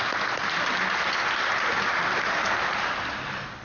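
Congregation applauding, many hands clapping together, fading out over the last second and a half.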